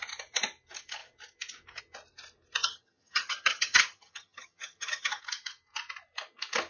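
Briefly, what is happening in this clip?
Clear plastic blister packaging crackling and clicking as it is flexed and pried open by hand, in irregular crisp bursts with a couple of short pauses.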